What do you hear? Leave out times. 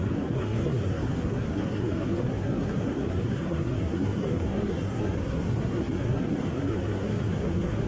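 Loud, steady rush of churning river water with wind buffeting the microphone.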